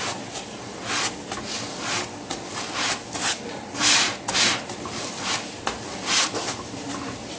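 Slotted wooden spatula rubbing over a flatbread on a flat tawa, spreading oil on it in about a dozen short, irregular scraping strokes.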